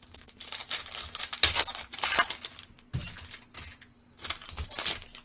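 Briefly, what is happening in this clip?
A football trading card pack being torn open.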